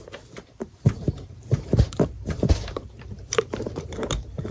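Hand driver turning a long screw out of an RC truck's wheel hub: irregular small clicks and creaks.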